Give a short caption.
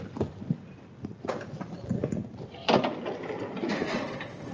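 Chalk on a blackboard: irregular scratching and tapping strokes.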